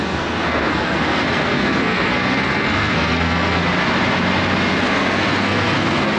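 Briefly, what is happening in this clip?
Town street traffic.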